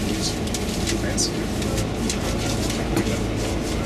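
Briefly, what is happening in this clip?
Steady low engine and road rumble inside a moving tour coach's cabin, with scattered small clicks and rattles.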